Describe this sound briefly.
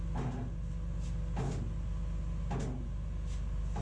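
A machine running with a steady low drone.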